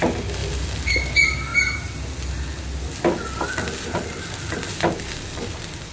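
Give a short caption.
An onion, coconut and chilli-flake sauté sizzling lightly in an aluminium kadai, with a spatula stirring through it and knocking against the pan a few times.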